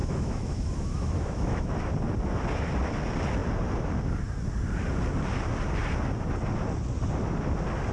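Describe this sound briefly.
Strong wind buffeting an action camera's microphone while riding a kite landboard, a loud, steady rumble that flutters in gusts.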